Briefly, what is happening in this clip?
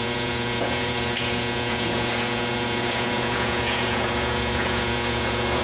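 Steady electrical mains hum in a quiet hall.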